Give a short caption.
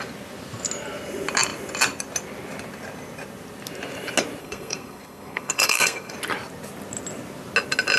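Scattered metallic clinks and light scrapes as the cylinder head of a Copeland 4R/6R compressor is set in place and its head bolts are handled and started into their holes by hand. The clinks are irregular.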